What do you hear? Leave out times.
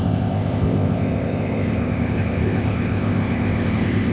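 Gas backpack leaf blower engine running steadily at high speed, a constant drone broken by three brief dropouts.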